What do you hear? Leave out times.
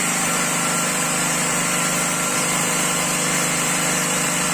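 Vijay Villiers Mk12 single-cylinder stationary engine running at a steady speed, its note holding even throughout.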